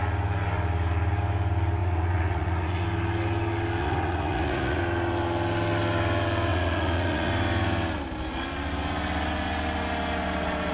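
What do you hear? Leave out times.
Powered paraglider's paramotor engine and propeller droning in flight overhead.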